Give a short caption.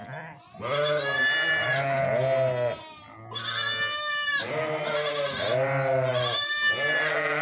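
Flock of sheep bleating, many overlapping wavering calls following one another almost without pause, with a few short lulls.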